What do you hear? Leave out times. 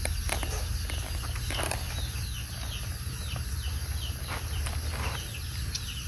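Outdoor ambience of birds chirping and calling over a steady low rumble.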